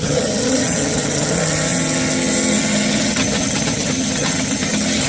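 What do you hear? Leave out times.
Drag-racing pickup truck's engine at the starting line: a low idle rumble.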